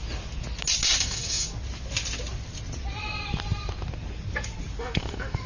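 Dry bamboo sticks clattering as they are pulled down from a rack, with a sharp loud rattle about half a second in and a few lighter knocks after. A short animal bleat sounds about two and a half seconds in.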